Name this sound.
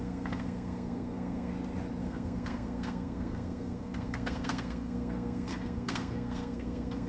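tongs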